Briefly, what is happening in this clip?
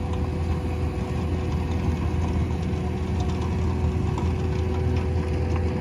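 Skid-steer engine running steadily under load while a Cat SR318 snow blower attachment churns and throws snow.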